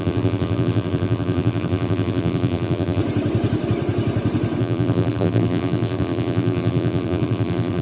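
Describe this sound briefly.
A vehicle engine running steadily at idle.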